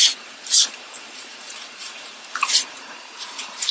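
Crinkled momigami paper being handled and shaped by hand, giving a few short, dry rustles and crackles.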